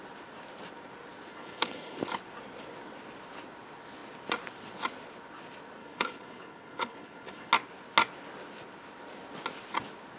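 Metal crochet hook working yarn in single crochet: faint, irregular small clicks and rubs, about one a second.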